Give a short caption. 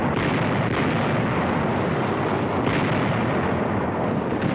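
Artillery barrage.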